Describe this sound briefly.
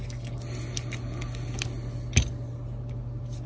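A few sharp clicks and taps from a phone being handled on a rubber repair mat.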